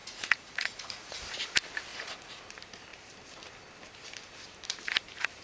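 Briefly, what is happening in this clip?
Bichon Frisé puppy gnawing a knotted rawhide chew.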